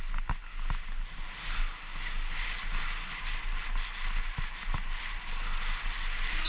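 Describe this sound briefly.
Downhill mountain bike run heard from a GoPro on the bike or rider: wind buffeting the microphone with a constant low rumble, tyres on a dirt trail, and the bike rattling with many short knocks over roots and bumps.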